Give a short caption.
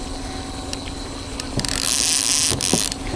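A 75-horsepower outboard motor running steadily with a low hum.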